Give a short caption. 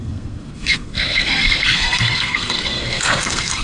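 A hooked fish thrashing and splashing at the water's surface beside a kayak.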